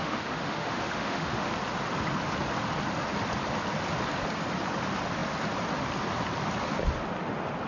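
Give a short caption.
Shallow mountain creek rippling and rushing over rocks, a steady wash of water.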